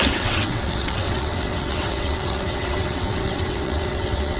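A single sharp pop about a third of half a second in: a pitched baseball smacking into the catcher's mitt. A fainter click follows near the end, over a steady low outdoor rumble.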